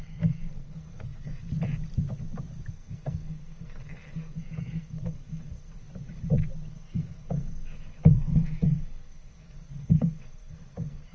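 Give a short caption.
Small waves lapping and knocking against the plastic hull of a Hobie Outback kayak, with many irregular bumps and thuds.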